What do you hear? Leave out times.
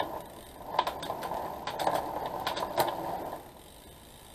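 A 1x road bike drivetrain turned by hand on a stand.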